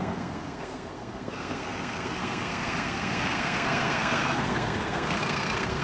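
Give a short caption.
Fire trucks driving past.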